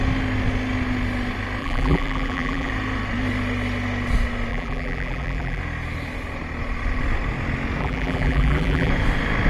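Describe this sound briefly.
BMW GS Adventure motorcycle under way, its engine running under steady road noise.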